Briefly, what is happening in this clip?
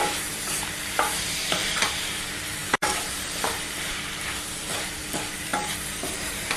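A spatula stirs and scrapes prawns and mushrooms through a masala in a frying pan, over a steady sizzle.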